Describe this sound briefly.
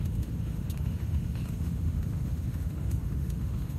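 A steady low rumble.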